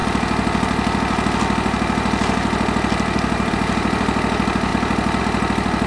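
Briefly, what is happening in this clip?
Engine idling steadily, with a few faint knocks over it.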